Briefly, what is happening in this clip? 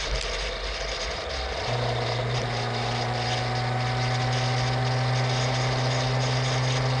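Suzuki GSX-R750 K5 inline-four engine running steadily at road speed.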